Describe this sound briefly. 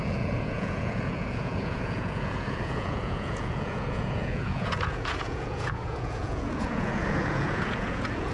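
Long-wand propane torch burning steadily while charring wood trim, its tone sweeping up and down now and then.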